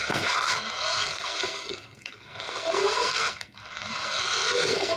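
A toy remote-control car's small electric motor and gears whirring as it drives across a tiled floor. It comes in three runs of one to two seconds with short stops between them, and a few sharp clicks.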